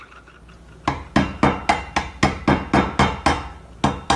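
A screwdriver banging on a dime laid over a wine bottle's cork, driving the cork down into the neck: a quick run of sharp knocks, about four a second, starting about a second in, with a short pause near the end.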